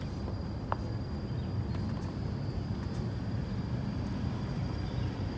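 Outdoor ambience: a steady low rumble under a thin, steady high-pitched insect drone, with a single sharp click about half a second in.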